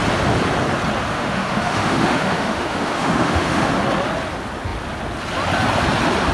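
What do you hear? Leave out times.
Ocean surf.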